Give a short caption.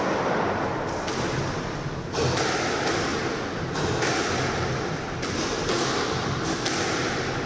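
A squash rally.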